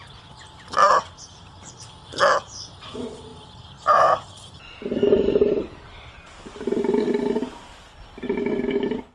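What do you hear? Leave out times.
Golden takin calling.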